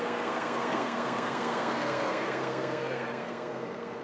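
A New Holland farm tractor's diesel engine running as it passes close by, a steady hum over a broad rumble. It is loudest about two seconds in and fades a little near the end.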